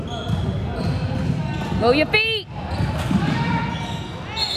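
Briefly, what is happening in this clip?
Basketball game on a hardwood gym floor: the ball is dribbled while sneakers squeak.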